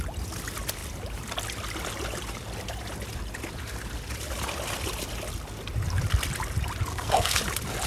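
Water splashing and trickling off a fishing keepnet as it is hauled out of the lake, louder from about two-thirds of the way in as the net comes out and drains. Wind rumbles on the microphone throughout.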